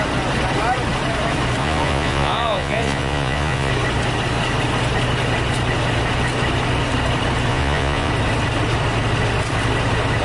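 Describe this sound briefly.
A truck engine idling steadily close by.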